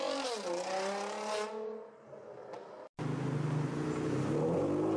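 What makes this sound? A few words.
car engine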